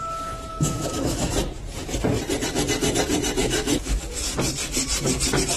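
Hand wire brush scrubbing rust off the cast metal housing of a self-propelled mower's drive gearbox, in faint repeated scraping strokes that grow quicker, about four a second, near the end. A single sharper knock about two seconds in.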